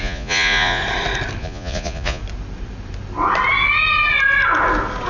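Light typing on a Microsoft Surface laptop keyboard. About three seconds in, a street cat yowls outside in one long call that rises and falls, and another call starts near the end.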